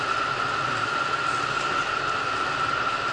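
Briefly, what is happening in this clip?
KiHa 85 diesel railcar standing at the platform with its engines idling: a steady mechanical hum with an even, high whine over it.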